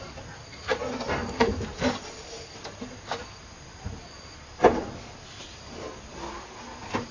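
Irregular knocks and taps of building work, the loudest a sharp knock about four and a half seconds in, over a faint steady high-pitched hum.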